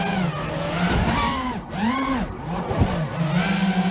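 A motor running and being throttled up and down, its pitch swinging up and back down several times in quick arcs around the middle, then settling back to a steady tone.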